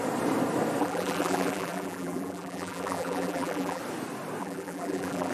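Ocean surf washing onto a beach, the waves rising and falling in swells, with surges about a second in and again near the end.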